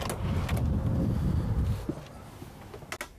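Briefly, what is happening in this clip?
A person entering and moving about a workshop.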